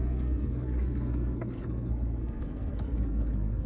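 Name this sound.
car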